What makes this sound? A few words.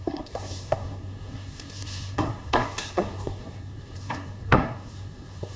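kitchen utensils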